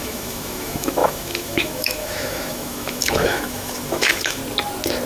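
Close-miked chewing and wet mouth sounds of someone eating fufu and peanut soup by hand. Soft smacks and clicks come in small clusters, the loudest about three seconds in and again just past four.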